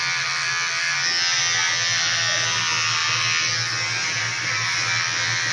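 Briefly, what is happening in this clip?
Electric hair clipper running with a steady buzz as it is moved over the scalp, shaving the hair short.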